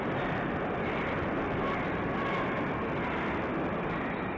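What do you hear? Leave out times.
A Moskva 2020 (81-775/776/777) metro train arriving at an underground station.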